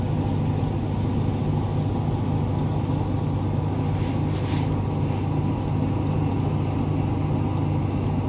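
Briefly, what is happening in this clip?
A steady low hum, even throughout.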